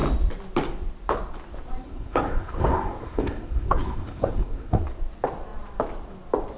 Sound effects > Human sounds and actions
Descent of the stairs in the library of the Faculty of Arts and Humanities at the University of Porto. The recording was made using a Tascam DR-40X recorder